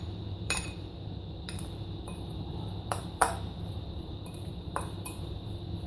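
Metal fork clinking and scraping against a small glass bowl while mashing soft strained cheese: light irregular clinks, the loudest about halfway through.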